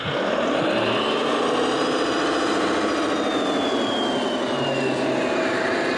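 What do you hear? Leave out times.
RC tipper truck's engine sound revving up and down in about four long surges, each with a high whine that glides down in pitch. The truck is working to push through deep loose sand where it is bogging down.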